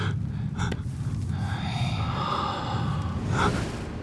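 A person breathing out heavily: a long, faint, breathy exhale, with a short sharper breath near the end.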